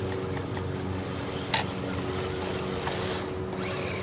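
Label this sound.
RC car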